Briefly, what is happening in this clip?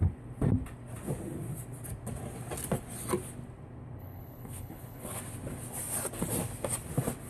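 Knocks and clatter of a plastic-cased portable power station being handled and set down on a desk.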